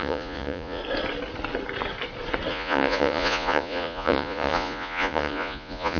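Canyon Spectral:ON e-mountain bike rolling over dry leaf litter: tyres crunching through the leaves, with frequent sharp clicks and snaps of twigs, under a faint steady hum.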